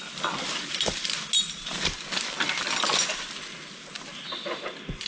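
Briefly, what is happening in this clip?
Steel skidding chains clinking and jangling as they are carried and handled.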